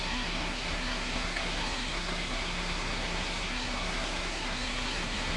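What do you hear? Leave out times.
Car engine idling steadily with the air-conditioning compressor running.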